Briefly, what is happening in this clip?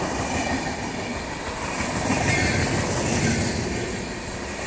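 Passenger coaches of an express train rolling past close by, the wheels clattering over the rail joints.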